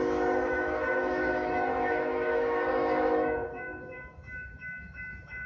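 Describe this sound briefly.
Union Pacific diesel locomotive's air horn sounding the grade-crossing signal: two long blasts.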